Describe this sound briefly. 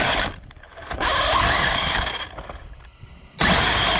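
Radio-controlled car running, its motor and wheels making a loud, dense noise with a faint steady high whine.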